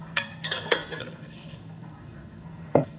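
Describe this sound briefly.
Metal spoon clinking against a glass jar and a ceramic mug.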